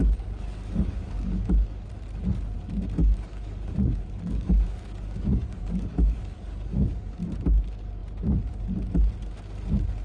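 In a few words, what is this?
thumping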